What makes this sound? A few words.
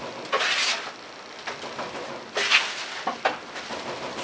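joint knife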